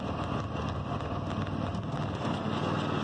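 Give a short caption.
Toro riding lawn mower's 22-horsepower Kohler 7000 series engine running steadily under way.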